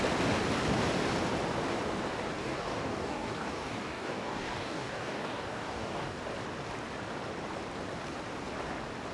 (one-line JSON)
{"title": "Frontera, Santa Cruz de Tenerife, España - Rugidos y susurros Atlánticos", "date": "2012-08-19 11:30:00", "description": "This recording was made in a place named El Charco Azul. Up in an artificial wall that limits the pool and the ocean. In that pools the local artisan live some time the winker to soft it before manipulate. Whith that soft winker they make different useful objects as baskets o big saddlebags used in agriculture.", "latitude": "27.76", "longitude": "-18.04", "altitude": "19", "timezone": "Atlantic/Canary"}